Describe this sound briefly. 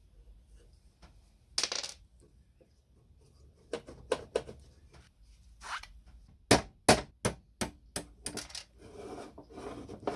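Hand tools working the nuts on a rusty hand-cranked seed drill's iron gears: a socket, a wrench and pliers click and clink against the metal in irregular clusters of sharp sounds.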